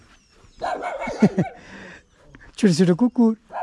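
Puppies barking in two short spells, about a second in and again near the end, some calls sliding sharply down in pitch.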